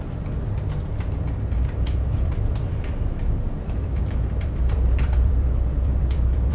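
Typing on a computer keyboard: irregular keystrokes, some in quick runs, over a low steady hum.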